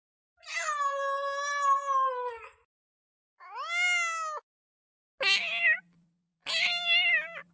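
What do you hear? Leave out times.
Kittens meowing over and over.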